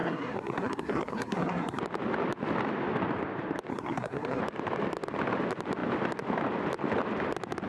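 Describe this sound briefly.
Aerial fireworks display: a dense, continuous barrage of bangs and crackling, with many bursts overlapping and no pause.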